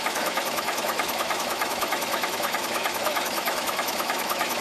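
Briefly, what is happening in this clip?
Small narrow-gauge Motor Rail locomotive's engine idling with a steady, fast knocking clatter.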